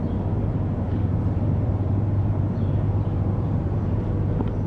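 Steady low electrical hum from air-conditioner outdoor units running on the courtyard walls, with a faint rushing noise and a couple of faint clicks near the end.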